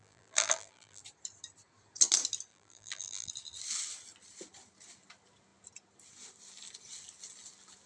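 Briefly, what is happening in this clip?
Adjustable wrench clinking and knocking against the metal non-return valve and threaded fittings on top of an electric water heater as they are tightened. The clanks come irregularly, a few of them sharp and loud.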